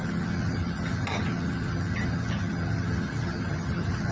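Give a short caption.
Chicken pieces simmering in broth in a pan: a steady sizzle over a steady low hum, with a few faint clicks.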